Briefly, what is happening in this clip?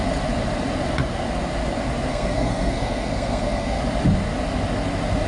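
Car running at low speed, with a steady low rumble of engine and road noise and a couple of sharp clicks.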